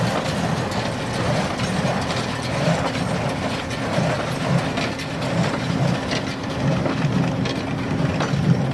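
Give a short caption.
New Holland small square baler running: a steady rhythmic clatter of the baler's mechanism with hay crunching as it is picked up and packed, over the steady hum of the tractor that pulls it.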